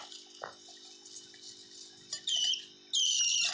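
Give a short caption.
Young budgerigar chicks calling.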